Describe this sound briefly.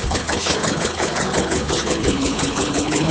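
Engine of a water-well drilling rig running steadily, with an even, fast machine beat.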